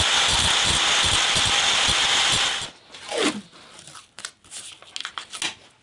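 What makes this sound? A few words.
power tool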